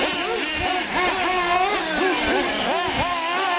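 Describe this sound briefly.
Several small nitro engines of 1/8-scale R/C short course trucks revving up and down as the trucks race around a dirt track. The engines overlap, each pitch rising and falling quickly with the throttle.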